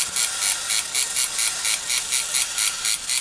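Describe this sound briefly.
Japanese battery-operated tin toy weightlifting dog switched on and running: its small electric motor and gears whir high-pitched with a rapid, even pulsing as the arms pump the barbell.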